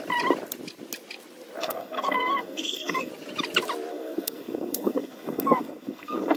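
Scissors snipping twigs and leaves from mulberry cuttings, a few sharp clicks. An animal, heard several times, gives short wavering cries.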